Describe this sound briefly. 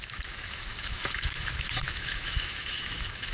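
YT downhill mountain bike running fast down a rough dirt and rock trail: a constant low rumble of wind buffeting the camera microphone and tyres on dirt, broken all through by sharp knocks and rattles as the bike hits bumps and roots.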